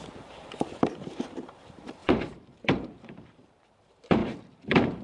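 Airsoft gun firing single shots at a wooden cabin, the BBs striking the plank wall in sharp thunks: six knocks, irregularly spaced about a second apart.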